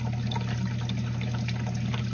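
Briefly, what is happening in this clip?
Water running steadily into a reef aquarium's sump, an even trickling and pouring with a steady low hum under it.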